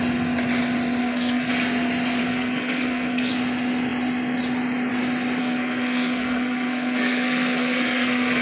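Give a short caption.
Steady outdoor background hum: one constant low tone under an even wash of noise.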